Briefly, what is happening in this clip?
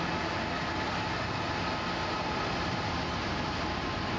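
Freight wagons rolling past on the track.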